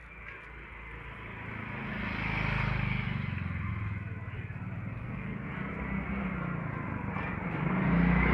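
Small motor scooters passing close by, their engine hum swelling and fading: one pass about two and a half seconds in, and a louder one near the end.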